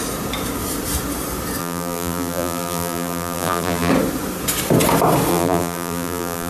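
Small knocks and clatter of hand tools and a thin board being put down and moved on a wooden workbench, a few light ones about three and a half seconds in and the loudest cluster around four and a half seconds in.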